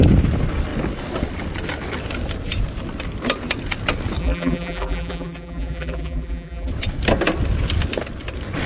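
Mountain bike rolling over a rocky dirt singletrack: tyres crunching on gravel and stones, with scattered clicks and rattles from the bike over a low rumble.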